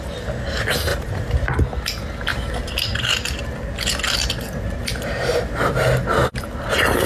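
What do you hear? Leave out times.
Close-miked chewing and biting of roasted beef bone marrow, with wet mouth sounds and occasional clicks of a small metal utensil against the bone. The chewing comes in irregular bursts, a few of them louder.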